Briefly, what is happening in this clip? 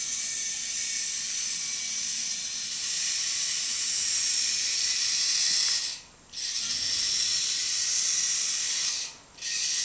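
A small wheeled robot's Boe-Bot continuous-rotation drive servos whirring with a steady high hiss as it drives.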